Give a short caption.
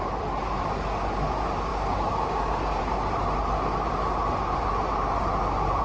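Singapore MRT train running, heard from inside the carriage, with a steady electric motor whine over the rumble of the ride.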